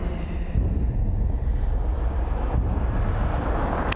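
A loud, steady low rumble with a hiss over it, a sound-design drone under a horror trailer's montage.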